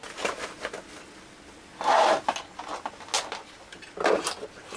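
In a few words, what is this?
brad nailer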